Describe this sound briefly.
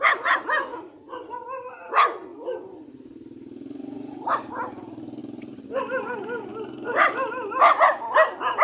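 Several street dogs barking over and over in quick bursts, some barks overlapping, as they come at a man walking his dog.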